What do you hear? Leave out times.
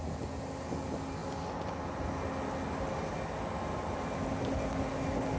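Ferry engines droning steadily, heard from the open deck as a low hum over a continuous rushing noise of wind and churned wake water.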